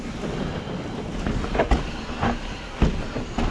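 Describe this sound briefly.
Enduro mountain bike descending a rough trail: a continuous rattling clatter of the bike over rocks and roots, with frequent sharp knocks over a low rumble.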